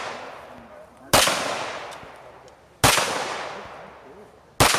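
Handgun shots fired at a slow, even pace: three sharp cracks about a second and a half to two seconds apart, each trailing off in a long echo.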